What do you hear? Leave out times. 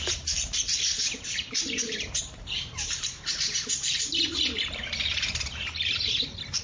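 A flock of budgerigars chattering.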